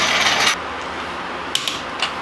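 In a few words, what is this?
ratchet wrench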